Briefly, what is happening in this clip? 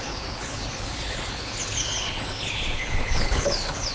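Garden birdsong: a bird repeats rapid runs of short, high, falling notes, with other scattered chirps a little lower, over a steady outdoor hiss.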